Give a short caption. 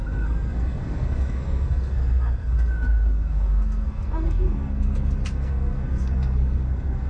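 Cabin noise inside a Bombardier CRJ1000 taxiing.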